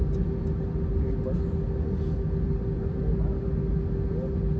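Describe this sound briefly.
Cabin noise of an Airbus A319-132 taxiing, heard inside the cabin over the wing: its IAE V2500 engines idling as a steady low rumble with a constant hum-like tone on top.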